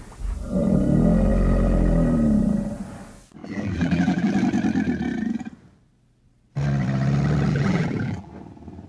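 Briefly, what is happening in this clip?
Crocodile growling.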